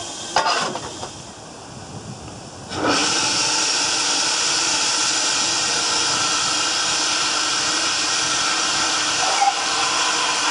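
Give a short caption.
Steam railmotor's engine.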